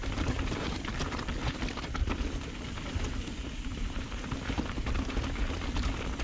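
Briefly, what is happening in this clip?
Downhill mountain bike running fast over a rough, stony trail: a continuous rush of tyre and wind noise with many small clatters from stones and the bike's rattling parts.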